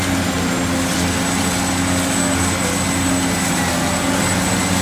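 Caterpillar 365C hydraulic excavator's diesel engine running steadily as the machine digs, a low, even hum.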